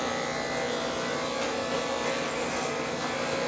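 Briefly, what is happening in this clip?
Corded electric hair clippers running with a steady buzz as they are drawn over a close-cropped scalp.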